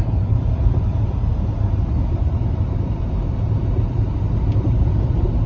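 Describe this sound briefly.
Steady low rumble of a car driving on a snow-covered road, heard from inside the cabin: engine and road noise.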